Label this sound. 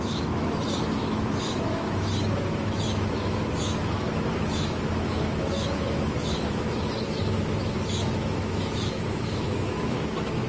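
crossing bell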